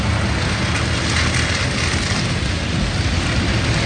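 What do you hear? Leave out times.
Steady rushing hiss of rain and muddy floodwater flowing along a walled channel, over a low rumble of wind on the microphone.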